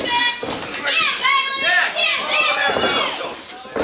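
Children in the audience shouting and yelling in high-pitched voices, several calls overlapping.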